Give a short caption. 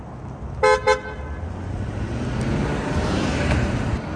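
2021 BMW X6's 3.0-litre twin-turbo inline-six engine blipped repeatedly.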